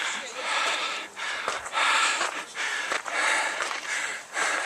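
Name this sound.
breathing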